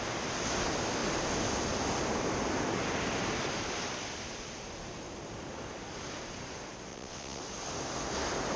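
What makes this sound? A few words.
ocean waves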